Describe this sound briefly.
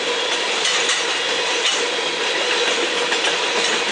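Railroad tank cars of a freight oil train rolling past, steel wheels clicking over the rail joints in a continuous clatter, with a steady tone running through it.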